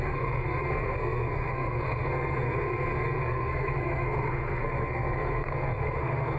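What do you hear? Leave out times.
Motorcycle cruising at a steady highway speed on a wet road: a constant engine drone mixed with wind and road noise, unchanging throughout.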